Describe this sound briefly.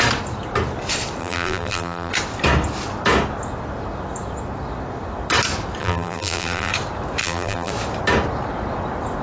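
BB gun being fired at plastic toy soldiers on a wooden rail: a string of sharp cracks and knocks from the shots and the BBs striking wood and plastic. They come at irregular intervals, some singly and some in quick runs of three or four.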